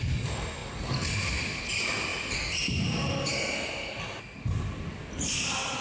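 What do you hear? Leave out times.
Badminton doubles rally on a wooden indoor court: players' feet thudding and shoes squeaking on the floor.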